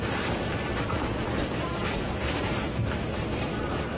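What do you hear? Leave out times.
Ankara fabric and lining rustling as the sewn skirt panel is handled and pulled right side out, with short swishes.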